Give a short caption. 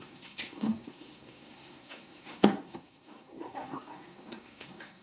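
Latex balloons being squashed and stamped on a carpeted floor: scuffling and rubber squeaks.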